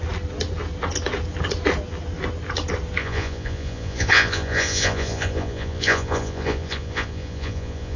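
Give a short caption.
A person chewing and biting food close to the microphone, with soft crunches and many small wet mouth clicks.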